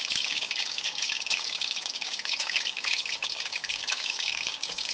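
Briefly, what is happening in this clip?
Eggs frying in hot oil in a metal wok.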